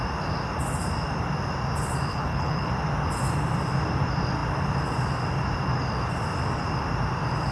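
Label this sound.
insects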